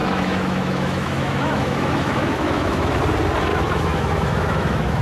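AH-64 Apache attack helicopter flying overhead, its rotor and twin turboshaft engines making a steady low hum. About a second in, the hum gives way to a steady rushing noise as it flies off, with wind on the microphone.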